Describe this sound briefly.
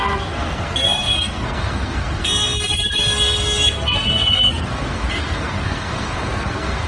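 Dense, slow-moving road traffic: a steady low rumble of engines and tyres.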